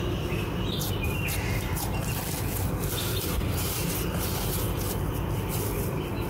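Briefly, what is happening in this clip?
Hands kneading a stiff dough in a glass bowl: soft squishing and many small sticky clicks as the dough is pressed and folded, over a steady low hum.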